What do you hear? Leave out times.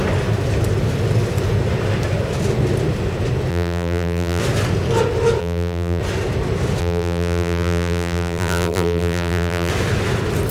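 Freight cars loaded with railroad rails rolling past, their steel wheels making a loud, steady rumble on the track, with a few sharp clanks along the way.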